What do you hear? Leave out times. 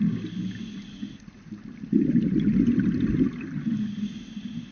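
Scuba diver breathing through a regulator underwater. Each breath is a short hiss on the inhale.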